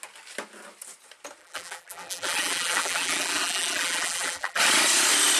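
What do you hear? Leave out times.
Scattered clicks and clatter of tools being handled.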